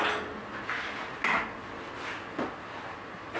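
A few light clicks and knocks as a hose and its fittings are handled against stainless-steel brew kettles. The sharpest knock comes about a second in, with softer clicks after it.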